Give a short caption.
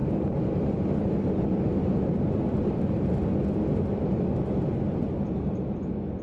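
Jet airliner cabin noise during landing: a steady engine and airflow rumble.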